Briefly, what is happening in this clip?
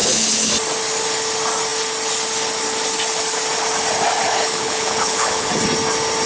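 Pressure washer running with a steady pump hum under the hiss of its jet, rinsing snow foam off a car's paintwork.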